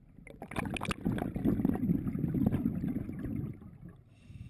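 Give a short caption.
Scuba diver's own breathing underwater on a sidemount open-circuit regulator.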